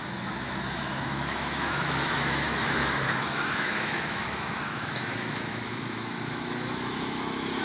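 Street traffic with small motorbikes and cars passing. One vehicle swells past about two and a half seconds in, and another motorbike engine rises near the end.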